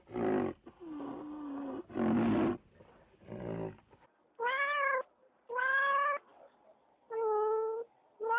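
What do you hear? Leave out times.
A run of animal calls.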